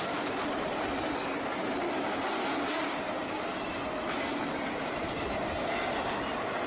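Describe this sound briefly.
Double-stack container freight cars rolling past, their wheels clacking over the rail joints with a steady squeal.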